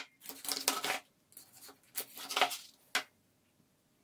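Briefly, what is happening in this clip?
Kitchen scissors snipping the fins off a flounder.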